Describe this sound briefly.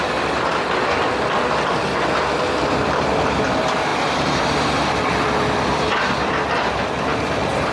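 Matador crawler excavator working: its diesel engine running steadily under load as the arm swings and digs, with scattered metallic clanks from the bucket and steel tracks.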